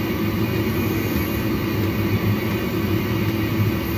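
Steady hum and hiss of neonatal intensive-care equipment, the incubator and the infant's CPAP breathing circuit running continuously, with a low hum underneath.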